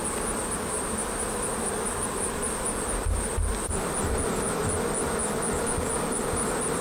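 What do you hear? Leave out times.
Honey bees humming steadily in the hive as they work the Flow frames.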